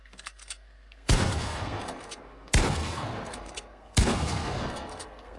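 Three loud gunshot blasts about a second and a half apart, each followed by a long rumbling tail, after a few light clicks. The sound cuts off suddenly near the end.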